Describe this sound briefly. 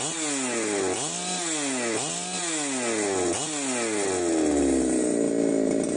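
Ported Holzfforma G372XP two-stroke chainsaw being revved in quick throttle blips.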